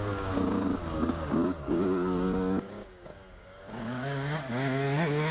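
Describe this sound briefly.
Motocross bike engine heard up close from the bike, revving hard with its pitch climbing, dropping and climbing again as it is shifted up through the gears.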